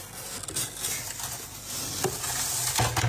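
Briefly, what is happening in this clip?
Thick freezer frost being scraped off a freezer's inner walls with a small hand tool.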